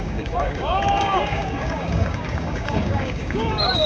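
Voices calling and shouting across an outdoor football field during a play, over a steady low rumble, with a single whistle blast starting right at the end as the play ends.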